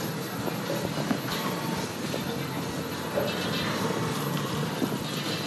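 Dairy milking plant machinery running under the shed, a loud, steady mechanical noise. The farmer suspects the plant was switched on to its wash cycle instead of milking.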